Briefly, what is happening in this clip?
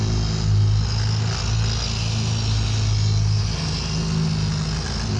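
Handheld electric brush tool running as it scrubs shampooed car floor carpet: a steady motor hum with a hiss over it, swelling slightly now and then as the brush is pressed and moved.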